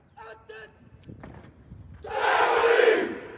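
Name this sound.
soldiers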